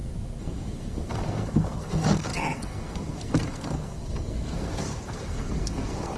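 Steady wind rumble on the microphone, with a run of clicks and creaks from a baitcasting rod and reel and kayak gear being handled, starting about a second in.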